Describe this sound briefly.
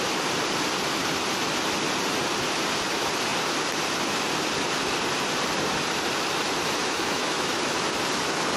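Waterfall's white water rushing steadily.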